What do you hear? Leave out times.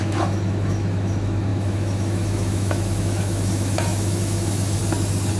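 Electric roti maker with a steady low hum and scattered small clicks and ticks.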